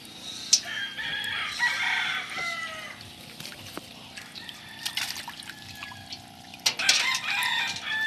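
Roosters crowing more than once, with water splashing and dripping in a steel basin where a koi is moving.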